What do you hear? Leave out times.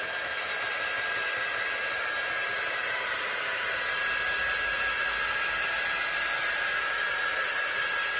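Small handheld hair dryer blowing on freshly applied chalk paste.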